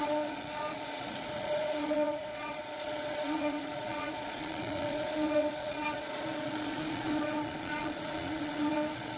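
CNC router spindle running with a steady high whine while cutting wood, the whine swelling and easing in short, irregular stretches as the bit bites into the wood.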